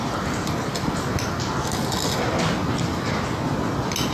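Metal fork and spoon clicking and scraping lightly against a ceramic plate, a few scattered clicks with the sharpest one near the end.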